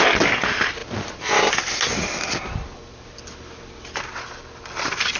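Handling noises on a wooden workbench: paper rustling and a few light clicks and knocks as small parts are shifted about, busier in the first half and quieter after.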